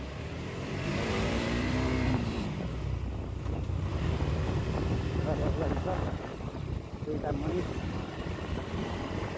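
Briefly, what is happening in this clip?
Motorcycle engine running while riding along a town street.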